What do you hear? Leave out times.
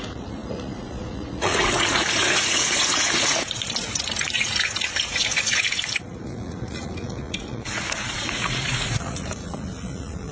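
Raw spiny lobster being worked on a wooden board.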